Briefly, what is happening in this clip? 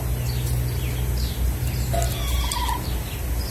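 Domestic hens foraging on leaf-littered ground.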